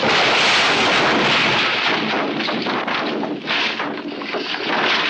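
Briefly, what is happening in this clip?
Crash and blast sound of a car-chase stunt.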